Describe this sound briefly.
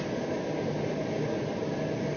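Steady low hum and hiss of background room noise, unchanging throughout, with no distinct events.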